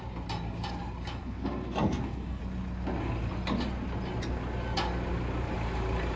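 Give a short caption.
Kubota MU4501 tractor's diesel engine running close by, with light clicks and rattles.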